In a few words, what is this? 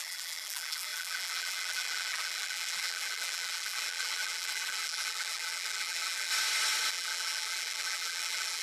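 steamer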